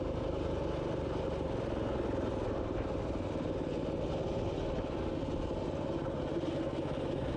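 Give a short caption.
Minibike engine running steadily while the bike is ridden, with its tone shifting abruptly a few times.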